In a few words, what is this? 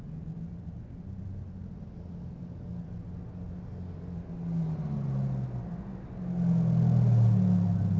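vehicle engine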